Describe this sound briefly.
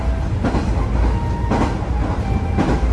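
Electric commuter train running at speed, heard from inside the passenger car.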